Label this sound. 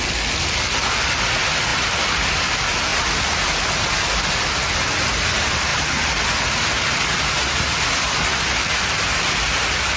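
fountain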